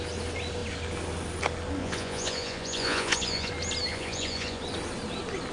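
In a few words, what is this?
bird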